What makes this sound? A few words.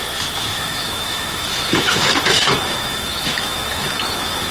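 ambience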